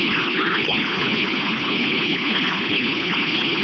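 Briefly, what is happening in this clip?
Steady rushing and gurgling of flowing stream water, even throughout. A few brief, sharper sounds stand out over it.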